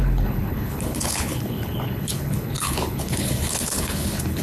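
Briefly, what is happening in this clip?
Fingers mixing cooked rice with dal on a plate, giving wet squishing and scattered sticky clicks, with close-miked eating mouth sounds.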